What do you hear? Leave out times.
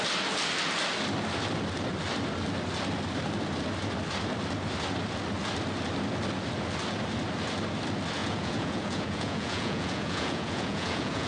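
Massed tapan drums, some twenty large double-headed Macedonian folk drums, playing together in a fast, dense, continuous roll.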